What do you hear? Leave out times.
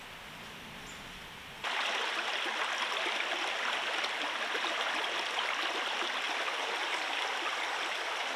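Shallow stream rushing steadily over rocks.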